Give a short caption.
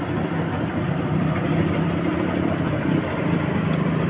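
Rice combine harvester's engine running with a steady drone as the machine works through the paddy.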